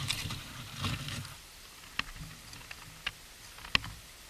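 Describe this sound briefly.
Footsteps over creek-bed gravel and stones.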